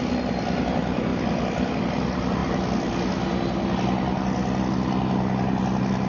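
A high-speed catamaran ferry's diesel engines running under way, a steady low drone with the rush of its churning wake.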